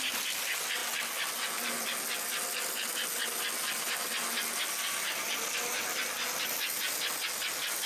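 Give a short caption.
American Flyer S-gauge Northern steam locomotive model running on its track, with a rapid, even chuffing hiss over the motor and wheels.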